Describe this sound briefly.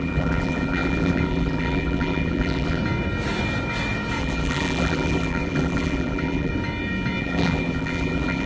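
Freight train of autorack cars rolling steadily past at close range: a heavy rumble with wheel clatter and scattered sharp clicks from the rails, and a steady high-pitched ringing over it.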